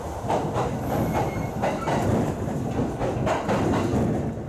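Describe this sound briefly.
Electric train heard from inside the carriage, running into a station: a steady rumble of the running gear, with wheels clicking over rail joints and points, easing off as it slows to arrive.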